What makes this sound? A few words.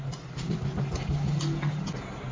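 aluminium foil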